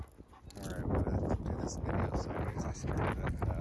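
Mostly a man talking, over a steady low wind rumble on the microphone.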